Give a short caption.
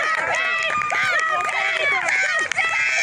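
Sideline crowd of football spectators yelling and cheering, many voices overlapping loudly and continuously, urging on a ball carrier during a touchdown run.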